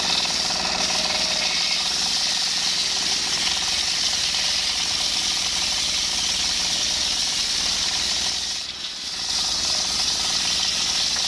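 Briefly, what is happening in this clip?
Single-cylinder stationary diesel engine running with a steady knock, driving a circular saw blade that rips lengthwise through a coconut log with a continuous high whine.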